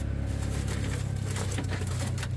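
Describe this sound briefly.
Side-by-side UTV engine running steadily at low, even revs while driving a rough bush trail, with frequent knocks, rattles and brush scraping against the machine.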